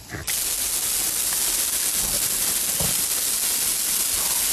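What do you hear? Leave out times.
Water spraying from a garden hose.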